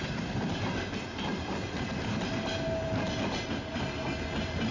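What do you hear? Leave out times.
Russian Railways passenger coaches of an express train rolling past at close range, the wheels clicking over the track.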